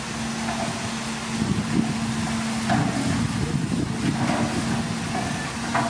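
Diesel engine of heavy earthmoving machinery running steadily under load, with a few brief higher-pitched sounds over it.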